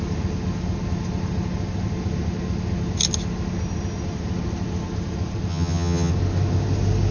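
Steady low rumble and hum of a car moving slowly, its low hum growing louder about six seconds in, with a short sharp double click about three seconds in.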